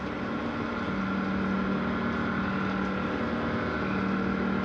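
Haas mini mill spindle running as the tool cuts a 416 stainless steel bar: a steady machine hum with a constant higher whine. It swells up over the first second, then holds even.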